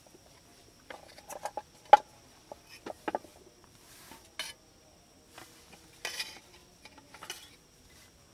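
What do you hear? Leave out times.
Metal camp cookware, a plate and cutlery being handled as a meal is dished up.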